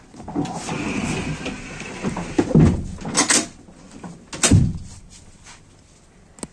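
Accordion-mechanism sofa bed being pulled out and unfolded: the frame slides out with a rough rubbing sound for a couple of seconds, then two loud knocks about two seconds apart as the sections swing out and set down, with a few clicks between them.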